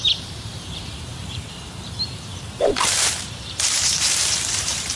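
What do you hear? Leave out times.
Manual hedge shears snipping a few times.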